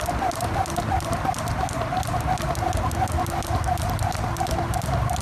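Two jump ropes slapping a concrete slab in a rapid, uneven run of sharp clicks, about five a second.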